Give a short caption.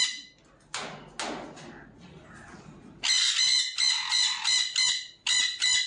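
Sun conures screeching.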